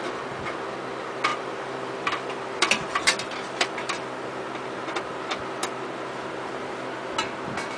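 Irregular clicks and taps of metal parts being handled inside the sheet-metal housing of a Windsor C-14 box fan during reassembly, with a quick cluster about two and a half seconds in and more near the end, over a steady low hum.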